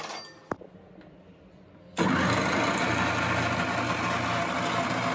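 A few knocks and clicks, then an electric kitchen mixer grinder with a steel jar starts suddenly about two seconds in. It runs with a loud, steady whir as it grinds wet tomato and ginger into a paste.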